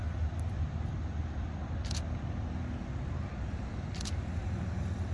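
Steady low hum of distant road traffic, with two brief sharp clicks about two and four seconds in.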